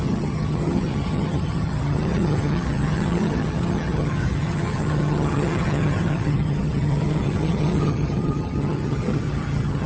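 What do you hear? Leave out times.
Motorcycle engine running steadily at low speed with a continuous low hum, over the noise of riding on a rough dirt track.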